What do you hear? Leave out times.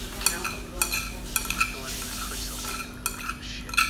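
Chopsticks tapping and scraping against a ceramic bowl while stirring and gathering instant noodles.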